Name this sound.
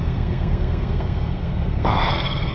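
motorcycle engine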